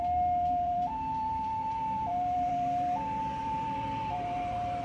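Recorded two-tone siren of a railway level-crossing barrier, switching steadily between a high and a low tone about once a second, warning road traffic that the crossing is closing.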